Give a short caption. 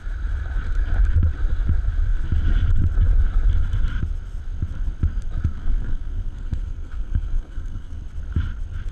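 Snowboard riding down through chopped-up powder: a rushing low rumble of the board and wind on a rider-mounted camera, with irregular knocks and scrapes as the board hits bumps in the snow.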